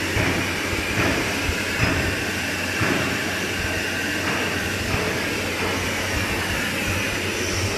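Steady hiss of workshop machinery, with a few light knocks in the first half.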